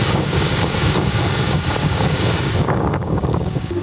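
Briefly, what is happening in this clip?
Infiniti Q50S Hybrid's 3.5-litre V6 running through an aftermarket remote-controlled exhaust, revved repeatedly in quick blips with steady idling in between.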